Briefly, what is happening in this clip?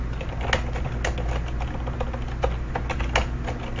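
Typing on a computer keyboard.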